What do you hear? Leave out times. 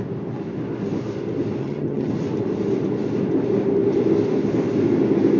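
Passenger train running at speed, heard from inside the carriage: a steady rumble of wheels on the track.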